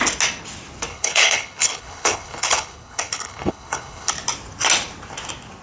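Hard plastic clacks and knocks as the DeWalt laser level's molded plastic carrying case is handled: a run of irregular sharp clicks, the loudest about one and a half seconds in.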